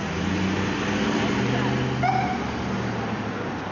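Police van driving past close by and pulling away, its engine hum swelling and then easing off.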